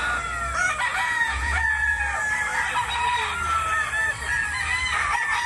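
Many gamecocks crowing at once, their calls overlapping and following one another without a break.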